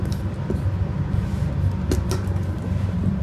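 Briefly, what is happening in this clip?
Scattered sharp clicks and taps.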